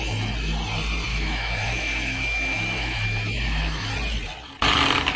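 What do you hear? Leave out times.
Electric machine polisher running on a car's painted hood, a steady mechanical hum with its sound turned down.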